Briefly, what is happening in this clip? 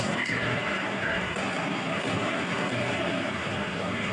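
Labrador eating dry kibble from a stainless steel bowl: irregular crunching and clinks of kibble against the metal over a steady hiss.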